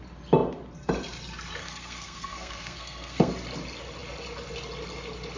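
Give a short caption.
Kitchen tap running into a metal pressure-cooker pot, filling it with water; the filling note rises slightly as the pot fills.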